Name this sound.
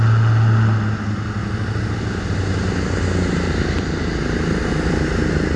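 helicopter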